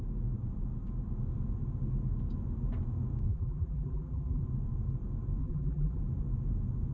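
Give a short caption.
BMW M240i's 3.0-litre turbocharged straight-six heard from inside the cabin: a steady road and tyre rumble while cruising.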